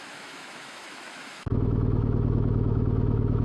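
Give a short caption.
Three clips cut together: a BMW R1200GS boxer-twin motorcycle running on the road.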